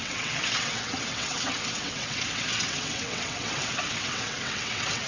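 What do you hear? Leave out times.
Giant prawns and parboiled taro corms sizzling in oil and spice paste in a nonstick wok, stirred with a silicone spatula: a steady frying hiss with faint scrapes and taps of the spatula, the dry frying (kosha) stage of the curry.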